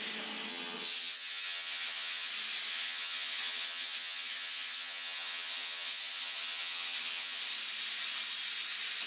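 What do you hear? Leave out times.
CNC plasma cutting torch on an H-beam cutting robot, its arc giving a loud, steady hiss as it cuts through the steel beam.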